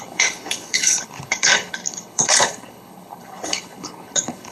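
Metal spoons and forks clinking and scraping against ceramic soup bowls and a plate during a meal: a string of irregular sharp clinks, the loudest right at the start and about one and a half and two and a half seconds in.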